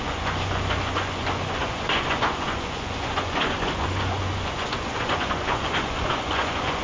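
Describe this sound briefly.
Steady rain falling on wet tree leaves and a corrugated metal roof, with single drops ticking sharply now and then.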